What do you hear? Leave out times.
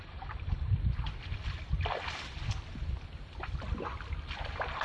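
River water splashing and sloshing as a man surfaces from a dive and moves about in chest-deep water, over a steady low rumble.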